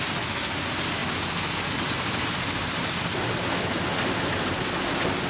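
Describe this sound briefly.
Steady roar of heavy quarry machinery, an even rushing noise with a low engine drone underneath.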